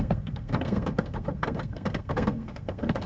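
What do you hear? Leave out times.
Rain falling on a parked car's windshield and roof, heard from inside the cabin as dense, quick drop taps.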